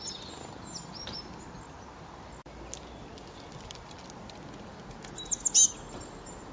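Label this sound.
songbird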